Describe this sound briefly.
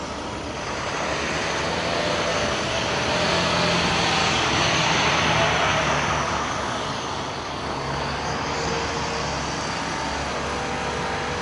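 Busy city street traffic: a steady rush of cars and trucks.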